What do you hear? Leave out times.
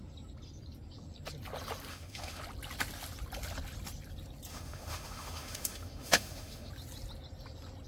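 Water trickling and dripping at the pond edge.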